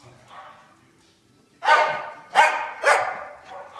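A dog barking three times in quick succession while playing, the barks starting about two seconds in after a quieter stretch.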